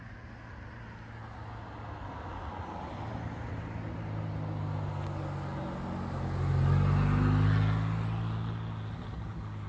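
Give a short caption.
Supercar engines on a city street, in three spliced clips.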